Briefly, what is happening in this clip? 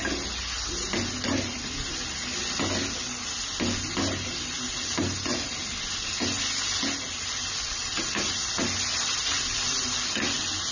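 Mutton kidney pieces sizzling in a metal frying pan.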